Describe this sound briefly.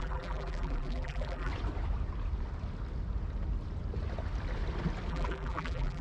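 Outdoor waterside ambience: a steady low wind rumble on the microphone.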